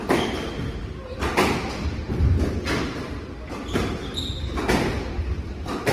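Squash rally: the ball cracks sharply off the rackets and the front wall about once a second, echoing in the glass court. There are a couple of brief shoe squeaks on the wooden floor.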